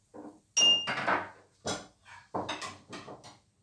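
Metal kitchenware clattering: a sharp knock with a short metallic ring about a second in, then several more clinks and knocks.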